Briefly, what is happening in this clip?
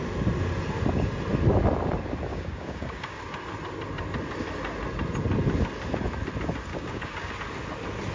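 Crawler bulldozer's diesel engine running steadily, with its steel tracks clanking and a few louder knocks along the way.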